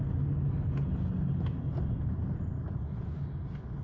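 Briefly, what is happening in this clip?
Steady low road and engine rumble inside a car creeping through city traffic, with car horns honking.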